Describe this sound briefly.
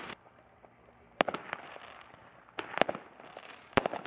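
Fireworks going off: a dense crackling burst.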